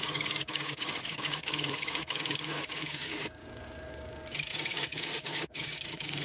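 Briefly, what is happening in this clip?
Turning tool cutting a spinning wooden blank on a wood lathe: a steady rasping hiss as shavings come off.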